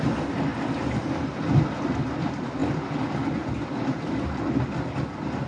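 Beko WTK104121W front-loading washing machine drum turning laundry through a high water level during its rinse: a steady low running sound with water sloshing against the door glass, one louder surge about one and a half seconds in.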